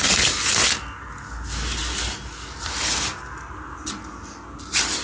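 A steel ladle scraping and stirring diced coconut around a metal kadai, the pieces roasting in a little oil. There are quick scrapes about half a second in and again near the end, with quieter rattling of the pieces between.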